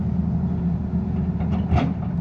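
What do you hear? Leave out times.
Tata Hitachi crawler excavator's diesel engine running steadily under digging load, with frequent short clanks and knocks as the bucket digs into soil and stones.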